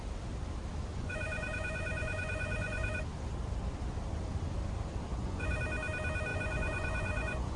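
Telephone ringing faintly: two trilling rings of about two seconds each, about four seconds apart, over a low steady hum.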